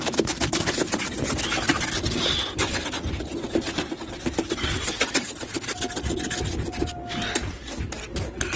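Irregular gritty scraping and rubbing, made of many short scrapes and knocks.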